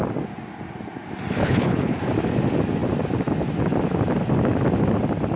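Late-1960s Sears Coldspot 18,600 BTU window air conditioner running, its fan (driven by a new Fasco motor) blowing air onto the microphone as a steady, fluttering rush. The rush drops away for about a second near the start, then comes back with a brief hiss.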